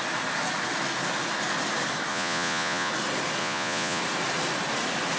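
Stearman biplane's radial engine running loud and steady on its first start.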